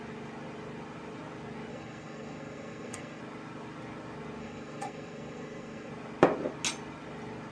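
Glass mixing bowls clinking as condensed milk is scraped from a small bowl into a larger one with a spatula: a couple of faint ticks, then a cluster of sharp glass knocks near the end, over a steady low hum.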